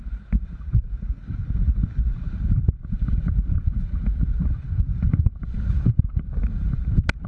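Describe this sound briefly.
Whitewater rapids rushing against a canoe, picked up by a camera fixed in the hull as a heavy low rumble, with many short knocks against the boat.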